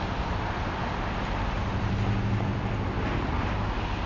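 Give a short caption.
A car driving on rain-wet city streets: steady road and tyre noise over a low engine hum, swelling a little louder a few times.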